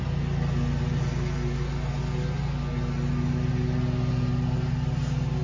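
Gravely commercial walk-behind mower running steadily, its engine held at working speed as the deck cuts long grass.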